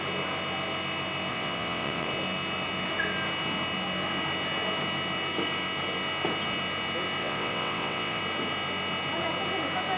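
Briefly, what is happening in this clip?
Large electric ducted fan running steadily, a rush of air with a constant high whine made of several fixed tones, blowing on a model plane. Faint voices murmur in the background.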